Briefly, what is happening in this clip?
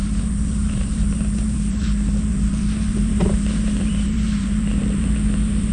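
A steady low rumble with a constant low hum underneath, unchanging throughout, and a few faint rustles and clicks on top.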